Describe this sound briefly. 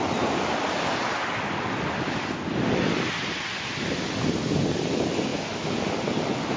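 Small sea waves breaking and washing over a pebble beach.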